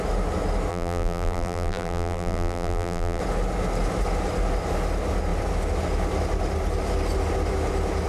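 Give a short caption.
Norfolk Southern GP38-2 diesel locomotive, its EMD 16-645 two-stroke V16 running steadily as it pulls a freight car past.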